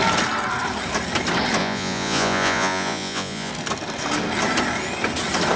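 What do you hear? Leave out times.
A 24 pinball machine in play: the steel ball rolling and clattering over the playfield, with many sharp clicks and knocks from its switches and solenoids, over a steady mechanical din.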